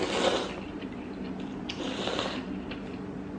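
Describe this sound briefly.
Noodles slurped from a bowl of soup.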